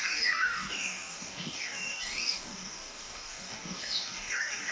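Birds calling in woodland: a series of short whistled calls that sweep up and down in pitch, one after another, pausing briefly past the middle before more calls near the end.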